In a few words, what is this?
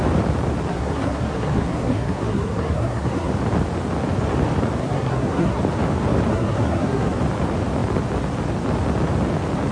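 rumble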